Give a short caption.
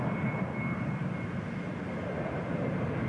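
McDonnell Douglas DC-10 on approach with its landing gear down, its three jet engines giving a steady rumble. A thin whine on top slowly falls in pitch.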